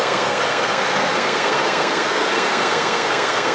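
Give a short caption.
River water rushing steadily.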